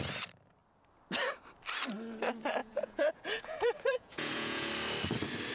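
Cordless drill boring into the thick plastic lid of a bin, whirring in a short burst at the start and in a steady run of about a second and a half near the end. It is drilling a series of holes by hand to cut out an opening for a drain pipe, for lack of a hole saw.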